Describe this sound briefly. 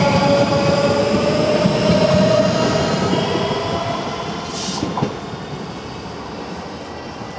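SNCB AM08 Desiro ML electric multiple unit passing along the platform. It gives a steady high electric whine and a mid-pitched motor tone that wavers and shifts in pitch, over the rolling of the wheels.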